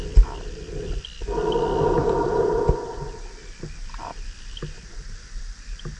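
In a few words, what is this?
underwater scooter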